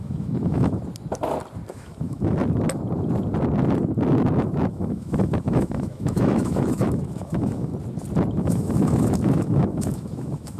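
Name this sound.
footsteps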